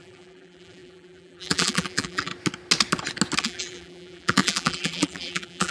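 Typing on a computer keyboard: two quick runs of keystrokes with a short pause between them, after a near-quiet start of under two seconds.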